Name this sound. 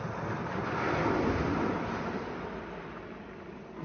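ocean waves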